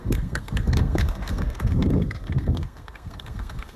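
A small outdoor crowd clapping and cheering, the claps quick and uneven, with wind rumbling on the microphone; the clapping thins out after about two seconds.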